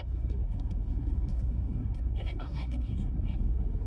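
Steady low rumble of a car heard from inside its cabin, with a short voice about two and a half seconds in.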